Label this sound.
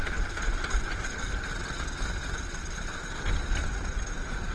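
kart engine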